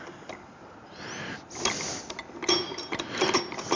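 Steel gears and bearing parts of a hybrid transaxle being fitted by hand. A soft scrape or rustle comes first, then several sharp metallic clicks in the second half as the overdrive gear is set onto its shaft in the case.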